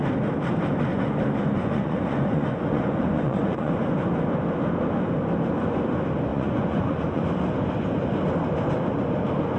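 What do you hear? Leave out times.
Chicago L rapid-transit train running on the elevated structure, heard from aboard.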